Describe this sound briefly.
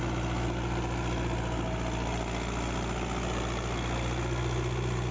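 Sonalika DI 750 III tractor's diesel engine running under load as the tractor and its loaded trailer struggle through deep wet mud.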